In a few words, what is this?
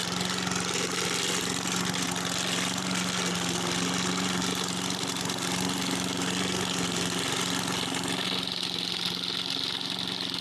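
lawn mower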